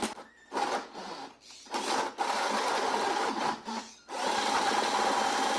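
Porter-Cable cordless drill running in a few short bursts, then in two long steady runs of about two seconds each as a Forstner bit bores out the hose inlet hole through a plywood drill guide into the Thien baffle's top.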